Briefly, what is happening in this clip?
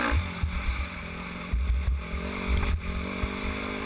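Dirt bike engine being ridden hard, its pitch climbing and dropping again and again as the throttle is worked, with wind buffeting the helmet-mounted microphone.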